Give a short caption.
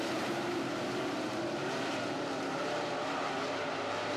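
A pack of dirt-track Sportsman race cars running at race pace, their V8 engines rising and falling in pitch as they go through the turns.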